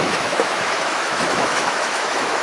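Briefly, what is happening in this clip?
Water rushing and splashing as a small car fords a shallow stream, its wheels churning through the current.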